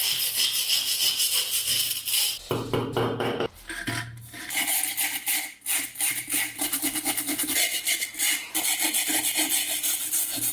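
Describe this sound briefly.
A stiff hand brush scrubbing rust off the metal parts of an antique oil lamp in rapid back-and-forth strokes, a continuous dry scratching.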